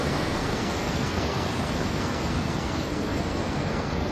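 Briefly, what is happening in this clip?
Waterfall: a steady rush of falling water pouring onto rock.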